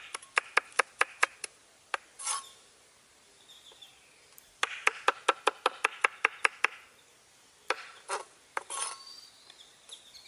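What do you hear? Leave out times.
Steel cleaver chopping green chillies and garlic on a wooden cutting board.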